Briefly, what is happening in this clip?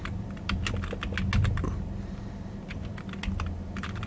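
Typing on a computer keyboard: runs of quick, irregular keystroke clicks with brief pauses, over a faint steady low hum.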